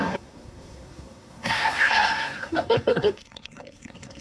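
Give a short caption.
A person chuckling and laughing in short bouts.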